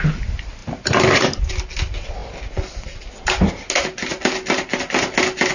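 Clattering of things being handled while rummaging for cleaning supplies: one louder knock about a second in, then a quick run of sharp clicks and rattles, about five or six a second, over the last three seconds.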